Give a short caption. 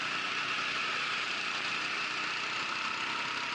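M4 racing kart engine running at speed, its pitch rising and falling as the kart accelerates and slows through the lap, over a steady hiss.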